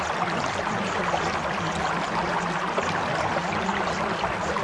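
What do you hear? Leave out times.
Steady running-water ambience like a flowing stream, even and unbroken, with low steady tones humming underneath.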